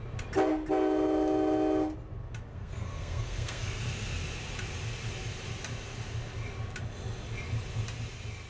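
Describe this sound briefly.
Train air horn sounding a several-note chord.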